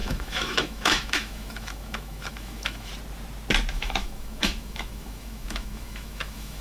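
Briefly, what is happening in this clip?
Plastic CD jewel case and disc being handled on a wooden table: a string of sharp plastic clicks and snaps as the disc is set in and the case is shut.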